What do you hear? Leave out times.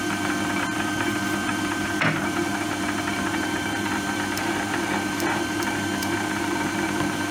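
Metal lathe running with a brass workpiece spinning in the chuck.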